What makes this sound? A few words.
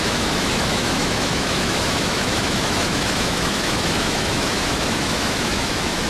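river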